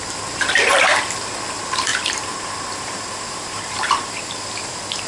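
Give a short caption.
A hand moving through bath water, giving soft splashes and drips now and then.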